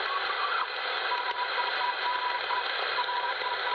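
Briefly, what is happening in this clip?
Morse code from a 6-metre beacon, probably YV5OK on 50.076 MHz, received through a transverter and an HR2510 radio: a keyed tone over steady receiver hiss.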